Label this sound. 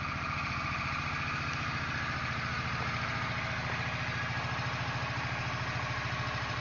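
motorcycle engine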